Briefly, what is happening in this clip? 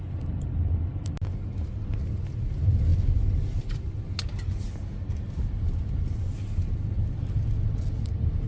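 Steady low rumble of engine and tyre noise heard inside the cab of a 2024 GMC Duramax diesel pickup cruising on a wet road, with scattered faint ticks and clicks over it.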